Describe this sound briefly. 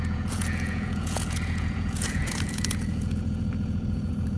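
A steady low motor hum, like an engine running at idle.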